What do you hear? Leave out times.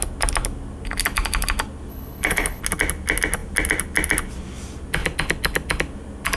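Modded Keychron K4 mechanical keyboard with lubed NK_Sherbet clicky switches and Domikey SA doubleshot ABS keycaps being typed on.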